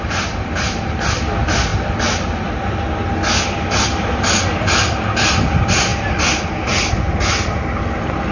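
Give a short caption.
GE U18C diesel-electric locomotive, with its V8 diesel engine, running as it hauls a rake of grain hopper wagons slowly past.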